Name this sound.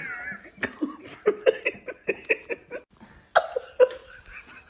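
laughter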